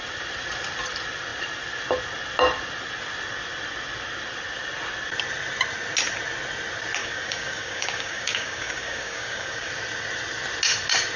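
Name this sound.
cooking pot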